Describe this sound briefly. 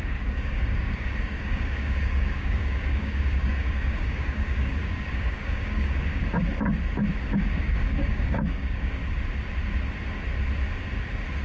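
The cruise ship Serenade of the Seas under way at sea, heard from its aft balcony.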